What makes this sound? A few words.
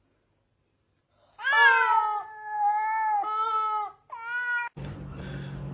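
rubber chicken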